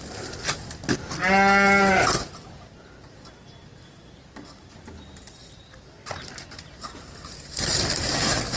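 A cow mooing once: one steady call lasting about a second, the loudest sound here. Near the end comes soft rustling as a stick is worked through weeds and debris.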